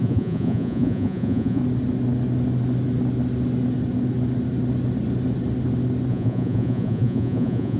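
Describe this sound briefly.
Cabin noise of a propeller airliner in flight from its wing-mounted turboprop engine: a loud, steady drone with a deep hum and a thin, steady high whine.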